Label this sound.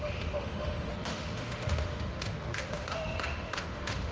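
badminton racket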